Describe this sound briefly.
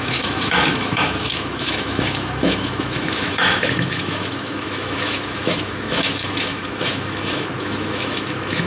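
Ladle handle stirring hot-water rice-flour dough in a stainless steel bowl, scraping and knocking irregularly against the metal.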